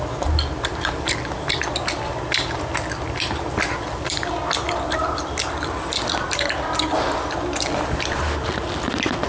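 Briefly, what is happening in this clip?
Close chewing of deep-fried, batter-coated coconut worms (palm weevil larvae): crisp, crunchy clicks come again and again.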